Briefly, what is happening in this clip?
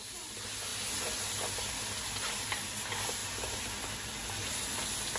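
Mud crabs frying and sizzling in hot olive oil with onion, garlic and ginger in a steel wok, stirred with a wooden spatula that now and then scrapes and knocks against the pan.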